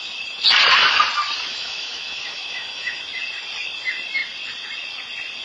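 Night insects, crickets, trilling steadily, cut across about half a second in by a sudden harsh burst of noise that fades within about a second. A few faint short chirps follow.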